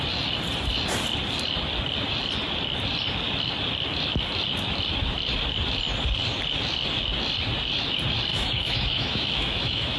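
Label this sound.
cricket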